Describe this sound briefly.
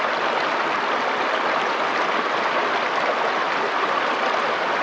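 Shallow rocky stream running over stones: a steady, even rush of flowing water that does not change.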